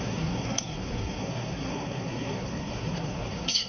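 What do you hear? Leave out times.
Automatic-transmission parts being handled.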